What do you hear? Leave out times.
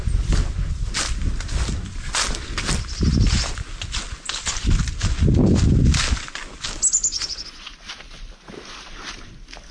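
Footsteps crunching through thick dry fallen leaves on a forest trail, a steady run of crackling steps.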